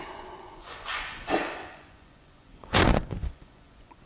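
Steel countershaft being pushed out of a Muncie 4-speed countershaft gear cluster, faint scraping of metal on metal, with a loud metallic clank about three seconds in.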